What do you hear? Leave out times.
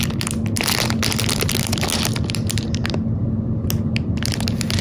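Thin clear plastic jewelry bags crinkling and rustling in irregular bursts as they are handled and pulled open, with a faint steady hum underneath.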